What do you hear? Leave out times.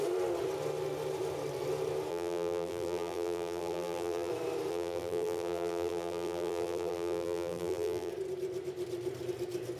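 McLaren Honda MP4/6's 3.5-litre Honda V12 Formula One engine idling.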